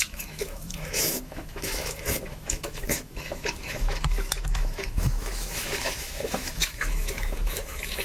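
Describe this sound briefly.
Close-miked eating sounds: wet chewing of hot pot noodles and skewered meatballs, with many small clicks of chopsticks against the bowl.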